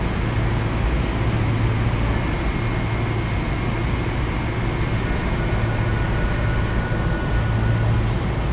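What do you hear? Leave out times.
Sotetsu 8000 series electric train standing at a station platform, heard from inside the car: a steady low hum from the car's onboard equipment.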